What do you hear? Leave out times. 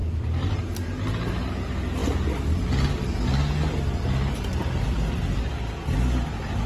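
Off-road vehicle engine working under load over rough ground, its revs rising and falling again and again.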